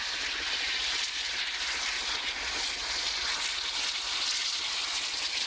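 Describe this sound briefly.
LMS Royal Scot class 4-6-0 steam locomotive 46115 Scots Guardsman approaching and passing with a loud hiss, which the uploader puts down to a steam leak on the fireman's side.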